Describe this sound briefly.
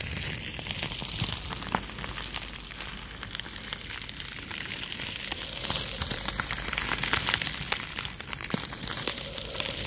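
Plastic bubble wrap crinkling and crackling as hands squeeze and rub it close to the microphones.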